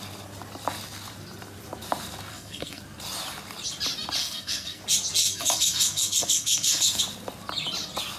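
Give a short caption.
Hands tossing and mixing sliced ivy gourd in dry flour in a bowl.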